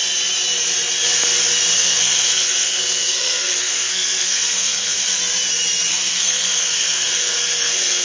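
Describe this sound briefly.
Small electric motors and tandem rotors of a Syma S026G mini Chinook toy RC helicopter whining steadily in flight, the pitch wavering slightly.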